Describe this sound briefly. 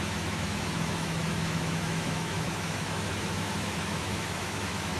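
Touchless automatic car wash at work: high-pressure water spray hissing onto a car over a steady motor hum.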